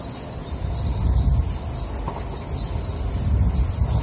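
Insects droning steadily at a high pitch, over a low uneven rumble.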